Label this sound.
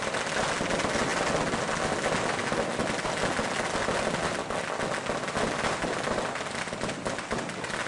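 firecrackers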